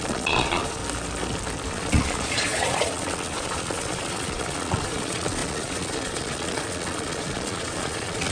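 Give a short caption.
Masala paste sizzling in a stainless steel pan as water is poured in and stirred with a metal slotted spoon, a steady hiss with a few sharp knocks of the spoon against the pan.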